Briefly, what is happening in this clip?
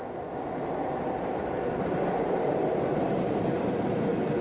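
Sleeper train hauled by a Class 92 electric locomotive passing through without stopping.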